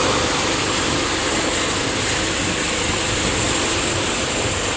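Turbulent water rushing and churning white in an open concrete channel of a water treatment works, a steady unbroken rush.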